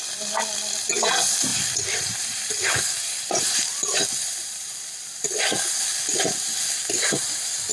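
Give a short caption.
Boiled soya chunks hitting hot oil in a kadai.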